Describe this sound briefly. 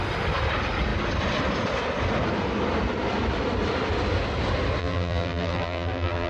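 TAP Airbus A330 airliner on final approach flying low past.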